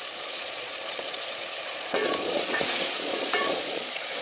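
Onions, tomatoes and green chillies frying in hot oil with freshly added ground spices, a steady sizzle, while a steel ladle stirs them in an aluminium pot, clicking against the pot a few times.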